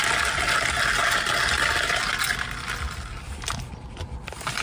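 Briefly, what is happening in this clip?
Steady rushing hiss of air in a car's cabin.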